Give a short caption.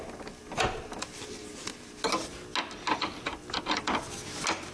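Irregular clicks and light knocks of metal retaining clips and cooler hose fittings being handled and pushed into a car radiator, over a faint steady hum.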